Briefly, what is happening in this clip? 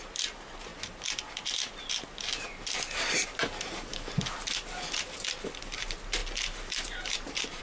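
A 4x4 Rubik's cube being turned by hand, its plastic layers clicking and clacking in quick, irregular runs of turns.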